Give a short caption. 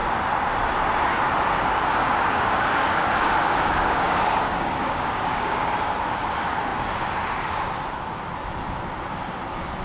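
Steady road traffic noise from cars on the highway beside the rail line.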